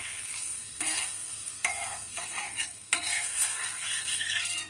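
Butter sizzling on a hot iron tawa while a metal spatula scrapes it across the pan in a few strokes about a second apart.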